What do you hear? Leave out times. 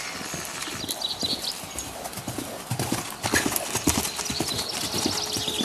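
Hoofbeats of a grey Lusitano horse moving around the lunge circle on sand arena footing, coming as an irregular series of thumps.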